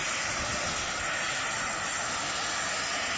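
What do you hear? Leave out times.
Dassault/Dornier Alpha Jet's twin turbofan engines whining as it taxis: a steady high-pitched whistle over a loud rush of jet noise.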